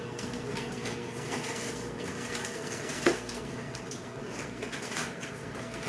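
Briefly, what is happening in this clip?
Aquarium sponge filter bubbling steadily over a low steady hum.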